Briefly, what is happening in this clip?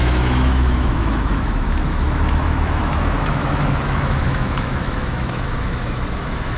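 Outdoor street traffic noise: a steady low rumble.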